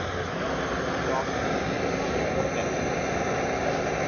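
Handheld blowtorch burning steadily with its flame held against a board: a steady hiss.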